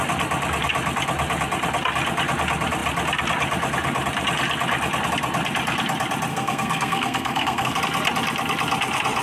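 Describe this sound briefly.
Engine of a portable drum concrete mixer running steadily as the drum turns a batch of concrete, with a few sharp clicks in the latter part.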